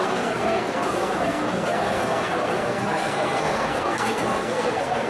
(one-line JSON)
{"title": "Restaurant Bella Paulista - Restaurant Atmosphere (crowded)", "date": "2018-03-17 00:30:00", "description": "Inside a crowded restaurant in Sao Paulo (Brazil) around midnight. People talking, some noise of the machines in background.\nRecorded in Bella Paulista, on 16th of March.\nRecording by a MS Schoeps CCM41+CCM8 setup on a Cinela Suspension+windscreen.\nRecorded on a Sound Devices 633\nSound Ref: MS BR-180316T07", "latitude": "-23.56", "longitude": "-46.66", "altitude": "834", "timezone": "America/Sao_Paulo"}